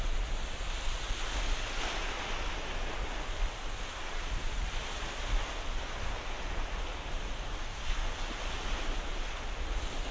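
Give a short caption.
Wind-driven waves breaking and washing on a gravel lakeshore.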